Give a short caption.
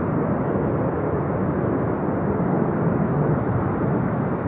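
Fighter jets passing overhead.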